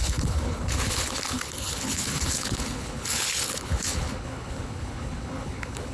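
Honeybees buzzing around mating nuc boxes, a faint hum. Footsteps rustle through the grass, with a soft knock at the start and a few light clicks.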